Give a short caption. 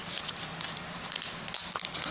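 A hedgehog eating worms.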